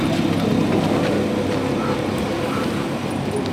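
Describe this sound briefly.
Steady outdoor street ambience.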